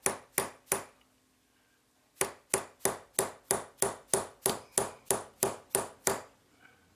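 Small brass-headed hammer tapping a stake in a staking tool, driving a clock arbor out of its wheel. Light, quick taps, about three a second: four, then a pause of a second or so, then a run of more than a dozen.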